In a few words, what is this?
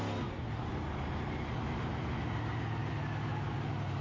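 vehicle engine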